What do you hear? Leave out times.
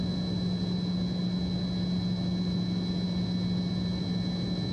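Cabin noise of a Tupolev Tu-134B-3 in cruise-like steady flight: its two rear-mounted Soloviev D-30 turbofans run with a steady high whine over a constant low drone and the rush of air along the fuselage.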